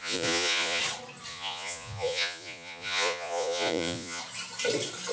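Water from a shower hose, its head removed, spraying into the enamel-lined tank of an electric storage water heater through the heating-element opening and splashing inside, the splashing coming and going unevenly.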